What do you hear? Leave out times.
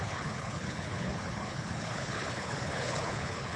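Boeing 737 twin CFM56 turbofans during landing and rollout.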